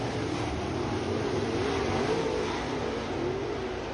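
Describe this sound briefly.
A pack of dirt late model race cars running at speed around a dirt oval.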